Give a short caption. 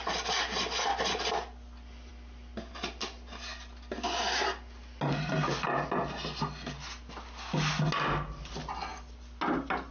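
Hand crosscut saw, a Disston #12, cutting through a pine board in two sped-up runs of rapid strokes, with scattered knocks and clatter of wood and tools being handled between and after them.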